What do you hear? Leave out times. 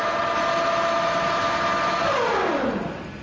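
10 HP American Pacemaker engine lathe, its motor running steadily while the controls are worked with short clicks and clunks.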